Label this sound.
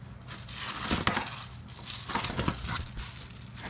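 ratchet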